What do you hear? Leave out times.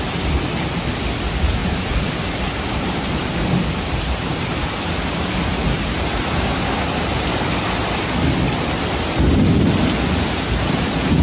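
Heavy thunderstorm rain pouring steadily, with thunder rumbling several times.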